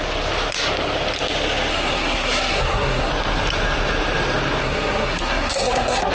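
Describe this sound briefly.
Steel rigging chains clinking and rattling in irregular bursts as they are handled and hooked to a lifting block, over a heavy tow truck's engine running steadily.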